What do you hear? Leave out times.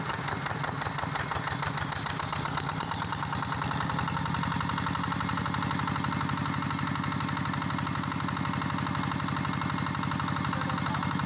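Vikyno RV145-2 14 hp single-cylinder water-cooled diesel engine running steadily, with a rapid, even chugging from its firing strokes.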